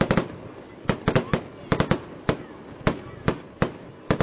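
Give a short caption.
A fireworks display.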